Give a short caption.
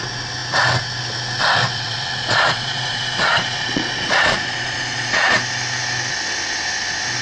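Model steam locomotive chuffing as it runs.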